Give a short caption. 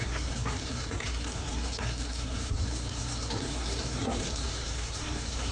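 Salmon fillets sizzling in a nonstick frying pan.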